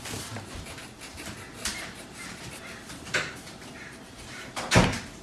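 Wax crayon rubbing on paper in faint scratchy colouring strokes, with a few soft taps and one louder thump about four and a half seconds in.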